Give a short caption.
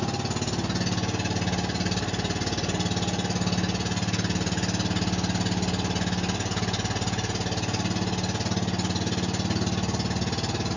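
Small engine of an outrigger fishing boat (bangka) running steadily under way, with a constant low hum, and water rushing and splashing off the hull and outriggers.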